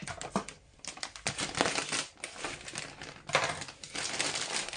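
Crinkly food packaging being handled, rustling and crackling in irregular bursts with a couple of short pauses.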